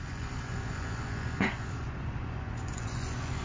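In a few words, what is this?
baseball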